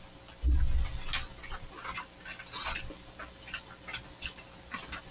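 Scattered small clicks and crackles from flaky croissant pastry being torn, handled and eaten, with low thuds near the start and about half a second in. One sharp click stands out near the end.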